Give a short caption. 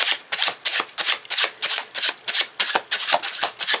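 A deck of cards being shuffled by hand.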